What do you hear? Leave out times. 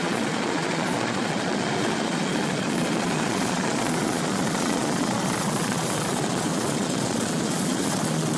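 Military helicopters' turbine engines and rotors running on a ship's flight deck: a loud, unbroken rush with a steady high whine on top.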